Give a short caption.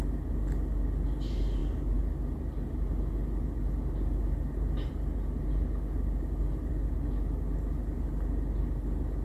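Rear-loader garbage truck's diesel engine idling with a steady low rumble. A few faint clanks come from the wheeled bins being moved.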